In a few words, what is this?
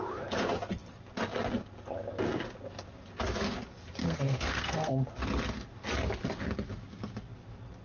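footsteps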